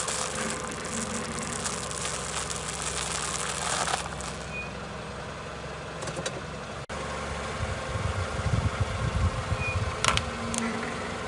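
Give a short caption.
A car engine idling while its tyre rolls slowly over objects on concrete and crushes them one after another. A block of dry instant noodles crunches first, a plastic toy car gives sharp cracks, and leafy greens are crunched flat.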